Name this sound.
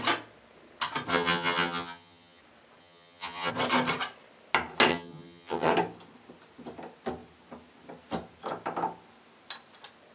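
metal file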